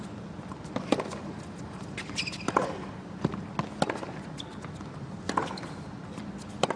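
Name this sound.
tennis ball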